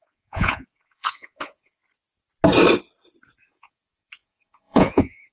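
Close-miked eating sounds: short scattered lip smacks and chewing clicks separated by silence, a longer noisy rush about two and a half seconds in, and two sharp smacks near the end.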